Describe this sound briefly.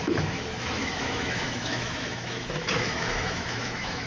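Water splashing and running in a stingray tank, over a steady low hum, with a few sharp clinks and knocks.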